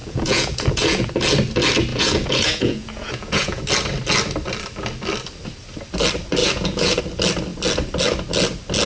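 A wrench tightening lock nuts onto carriage bolts that hold aluminum brackets, while pliers grip the bolts: a string of quick metal clicks and scrapes, about two or three a second.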